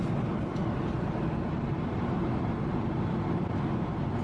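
Steady low cabin roar of a Boeing 777-300ER in flight, the constant rush of airflow and engines heard from a seat in the cabin. A couple of faint clicks sound in the first second.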